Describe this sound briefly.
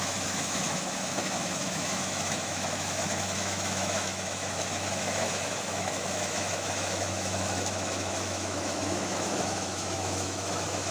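Kubota combine harvester running steadily as it harvests standing corn: a deep, even engine hum under the noise of its working machinery.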